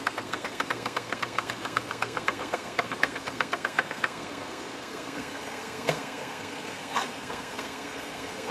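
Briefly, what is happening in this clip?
A knife working a green bamboo pole.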